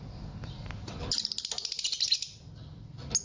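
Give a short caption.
Caged lovebirds calling.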